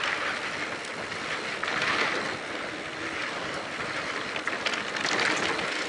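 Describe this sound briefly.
Mountain bike rolling down a dry dirt singletrack: a continuous hiss of tyres on dirt and loose rock that swells and fades, with scattered small clicks and rattles from the bike.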